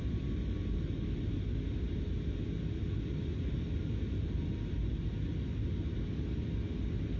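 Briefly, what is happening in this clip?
Steady cabin noise inside an Airbus A320-family airliner in flight: a low, even rumble of the engines and rushing air, with a faint steady hum running through it.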